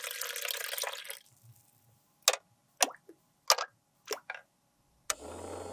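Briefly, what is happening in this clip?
Close-up handling sounds of a lipstick being taken apart: a metal spatula scraping the lipstick, and sharp clicks and taps of the plastic and metal tube parts.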